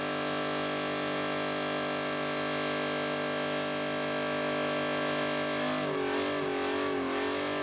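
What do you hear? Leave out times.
Fox-body Ford Mustang's engine held at high revs through a burnout, its rear tyres spinning in thick smoke.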